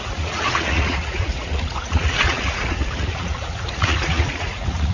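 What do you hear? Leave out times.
Wind buffeting the microphone as a steady low rumble.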